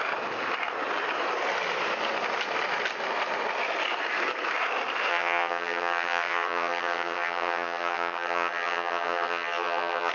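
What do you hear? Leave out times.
Skateboard wheels rolling steadily over rough asphalt, a continuous gritty roll.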